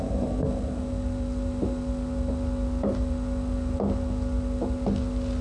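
Steady electrical hum made of a few tones at once, low and constant, with several faint, irregular clicks over it.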